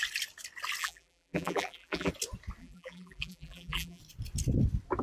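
Knife cutting raw radishes by hand: a run of short, irregular crisp crunches and clicks, beginning about one and a half seconds in after a brief hiss.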